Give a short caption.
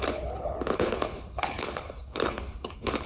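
Close-up chewing of crunchy edible chalk tiles.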